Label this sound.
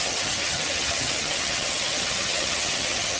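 waterfall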